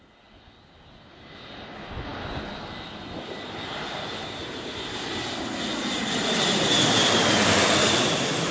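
Airbus A400M's four turboprop engines on low landing approach, growing steadily louder with a high steady whine as it comes in. It is loudest about seven seconds in as it passes overhead, then its pitch drops as it moves away.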